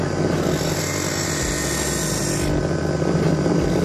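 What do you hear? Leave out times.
Electric power tool motor running steadily with a constant hum. Several short, harsher hissing bursts come over it, typical of the tool working metal.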